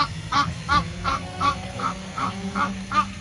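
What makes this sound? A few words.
waterfowl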